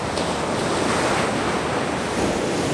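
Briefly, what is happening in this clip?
Ocean surf breaking on a sandy beach, swelling and easing as successive waves come in.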